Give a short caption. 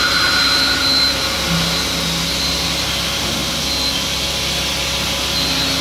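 Steady machinery noise of a metalworking shop.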